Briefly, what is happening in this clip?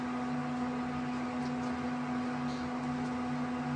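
Steady electrical hum of a running motor or appliance, with a slow throb underneath.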